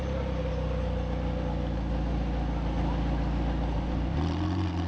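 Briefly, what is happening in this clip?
McLaren 720S's twin-turbo V8 running at low speed with a steady low note.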